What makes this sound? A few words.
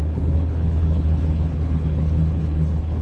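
boat engine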